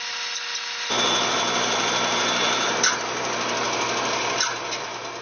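Bandsaw cutting a curve through half-inch MDF. A faint motor hum gives way about half a second in to a steady hiss of the blade in the board, which eases off and fades near the end as the cut finishes.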